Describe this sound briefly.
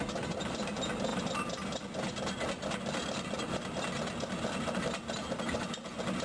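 Caterpillar 320D2 hydraulic excavator travelling on steel tracks: its diesel engine runs steadily under a continuous rattle and clatter of the track links.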